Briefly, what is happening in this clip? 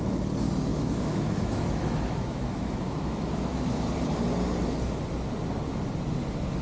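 Steady traffic and engine rumble from vehicles on a wet road.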